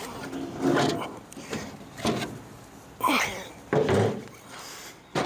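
About six irregular knocks and scrapes of metal body parts being handled and shifted on a 1950 Ford F1 pickup during hood removal.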